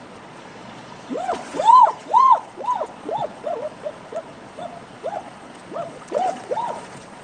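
Hands plunging and scooping through shallow muddy water, making irregular hollow plopping, gurgling sounds about two a second, over the steady rush of a stream.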